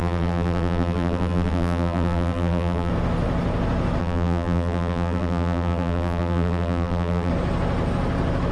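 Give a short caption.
Kenworth W900L semi truck's diesel engine running steadily on the highway, heard from inside the cab as a low, even hum with road noise.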